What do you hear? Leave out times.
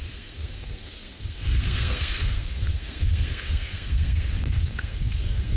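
Wind buffeting the microphone as an unsteady low rumble, with small birds chirping faintly here and there.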